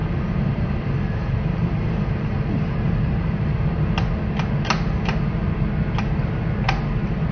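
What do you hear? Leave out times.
Steady low mechanical hum of background machinery.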